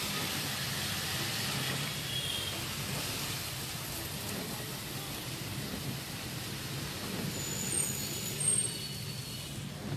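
Steady hiss of rain and wet road noise with a low engine hum, heard from inside a moving car. A few short high-pitched squeaks come near the end.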